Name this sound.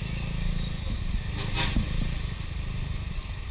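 motorcycle engine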